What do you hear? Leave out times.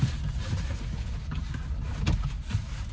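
Cardboard shipping box being handled and tugged at while a shoebox is worked out of it: rustling and scraping of cardboard with irregular knocks.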